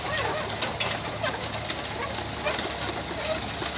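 Yanmar ViO27 mini excavator's diesel engine running with a steady low hum and scattered sharp clicks, with short wavering bird-like calls over it.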